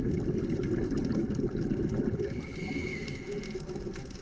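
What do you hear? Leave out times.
A scuba diver breathing through a regulator underwater: a short hissing inhale.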